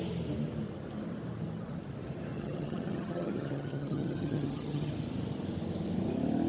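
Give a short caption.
Street traffic: a motor vehicle's engine runs close by, getting louder through the stretch.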